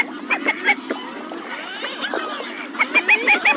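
Several common pochards calling together: short pitched calls in quick, overlapping runs, with lower gliding notes between them. The loudest run comes near the end, about five calls in a little over half a second.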